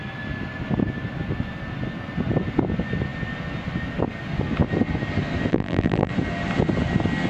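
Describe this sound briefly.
Airbus A320's twin turbofan engines at takeoff thrust during the takeoff roll.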